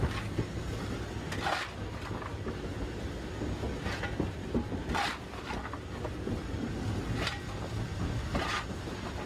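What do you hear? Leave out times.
Footplate of the steam locomotive LSWR T9 4-4-0 30120 on the move: a steady low rumble.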